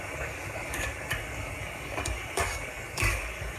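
Metal spatula scraping and knocking against an aluminium wok while pork is stir-fried, over a steady sizzle. There are several sharp clanks, the loudest two in the second half.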